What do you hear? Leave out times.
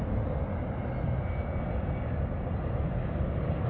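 Airbus A350-900 airliner on final approach to land with its gear down, its Rolls-Royce Trent XWB jet engines running: a loud, steady jet noise with faint tones that slowly slide up and down as it passes.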